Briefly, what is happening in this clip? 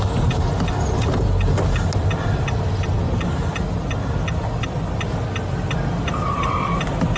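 Steady low road and engine rumble heard from inside a car moving along a highway.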